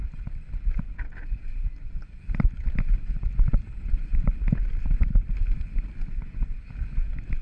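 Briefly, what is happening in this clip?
Mountain bike descending a rocky trail: a constant rattle and knock of tyres and frame over loose stones, with wind buffeting the action camera's microphone.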